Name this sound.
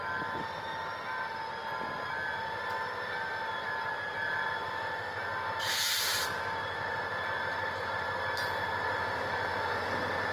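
diesel train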